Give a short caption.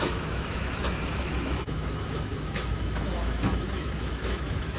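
Outdoor street ambience: a steady low rumble of vehicle engines, with faint voices and occasional brief clatters.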